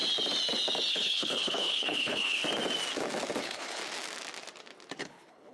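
Fireworks: a high whistle slowly falling in pitch over a dense, fast crackle. The whistle stops about two and a half seconds in, the crackle dies away over the next second or two, and there is a single sharp pop near the end.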